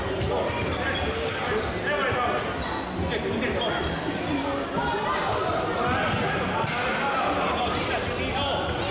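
A futsal ball being kicked and bouncing on a wooden sports-hall floor, a scattering of sharp thuds in a large echoing hall, over a steady background of children's and spectators' voices.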